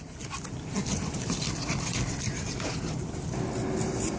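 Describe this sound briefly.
Knife cutting into a yellowtail on a wooden deck, with scattered light clicks and taps of the blade and hands working the fish, over a steady low rumble.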